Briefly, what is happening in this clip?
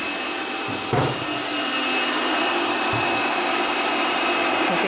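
Electric stand mixer running steadily, whipping cold chantilly cream, with a steady high whine over its motor noise.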